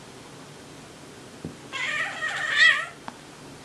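A domestic cat's drawn-out cry, about a second long with a wavering pitch, given mid-scuffle while two cats wrestle. A light knock comes just before and just after it.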